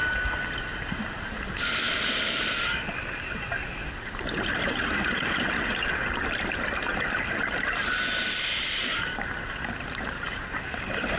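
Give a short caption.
A scuba diver breathing through a regulator underwater.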